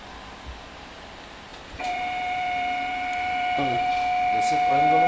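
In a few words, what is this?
CNC router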